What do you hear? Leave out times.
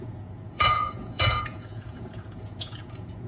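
Scattered taps and clinks of eggs and a metal spoon against an amber glass bowl.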